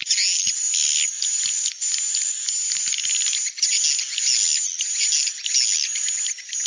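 Recorded swiftlet lure sound for a swiftlet house: a dense, fast, high-pitched chirping and twittering of edible-nest swiftlets, with a thin steady high whistle running under it. A call sound (suara panggil) is mixed in stereo with a roosting sound (suara inap).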